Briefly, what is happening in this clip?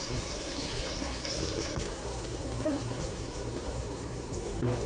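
Mutton dal gosht gravy simmering in a pot on a gas stove: a quiet, steady bubbling and hiss with a low hum.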